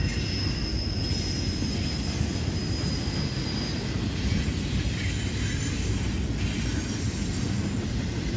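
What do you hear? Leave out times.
Freight train's autorack and double-stack container cars rolling past on a curve with a steady low rumble.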